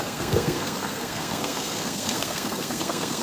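Water boiling hard in an aluminium wok of mustard greens: a steady bubbling hiss with faint small pops.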